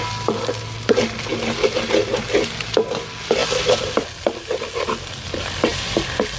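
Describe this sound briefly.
Eggs sizzling as they drop into hot oil and garlic in a metal wok, with sharp clicks scattered through.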